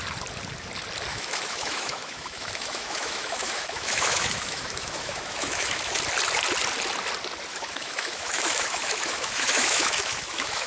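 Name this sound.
lake waves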